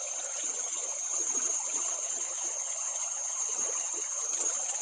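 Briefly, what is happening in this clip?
Shallow stream rippling over stones, with a steady high-pitched insect drone over it and a few brief sharp clicks.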